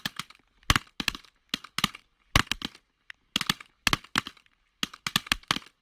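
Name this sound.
revolver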